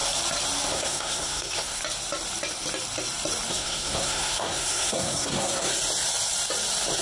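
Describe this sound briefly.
Chopped tomatoes, green chillies and ground spices sizzling in hot oil in an aluminium pot as the masala is fried, with a steel ladle stirring and scraping against the pot in frequent short clicks.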